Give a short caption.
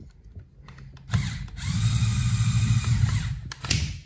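Lego Technic electric motor and gear train whirring in repeated starts and stops, with clicking from the gears, as the car drives under load up onto the suitcase.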